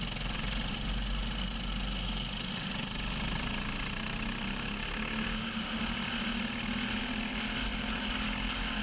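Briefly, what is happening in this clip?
Racing kart engine heard from a camera mounted on the kart, running hard under racing load.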